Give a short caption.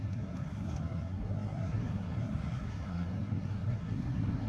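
2001 Subaru Legacy Outback's flat-four/boxer engine revving up and down as the car is driven hard around a dirt rallycross course.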